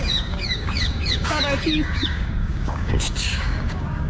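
A bird calling: a rapid series of about eight high chirps, each sliding downward, about four a second, lasting about two seconds.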